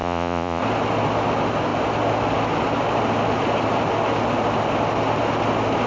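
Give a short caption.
A 1985 Hobby 600 motorhome on a Fiat Ducato base cruising at about 98 km/h: an even rush of road and wind noise with a steady low hum underneath.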